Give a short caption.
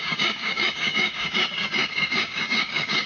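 A hand tool working hard wood in quick, repeated rubbing strokes, in three spells with short pauses between them.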